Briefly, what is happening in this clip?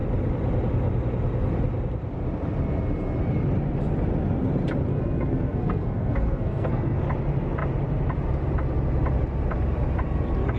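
Semi truck running down the road, heard inside the cab: a steady low engine drone under loud road noise.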